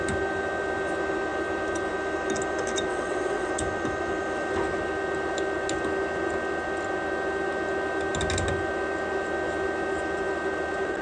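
Scattered small clicks and taps of a screwdriver and screws against an anodized aluminium heat sink as it is screwed onto the 3D printer's extruder motor mount, a few in quick clusters. A steady hum runs underneath.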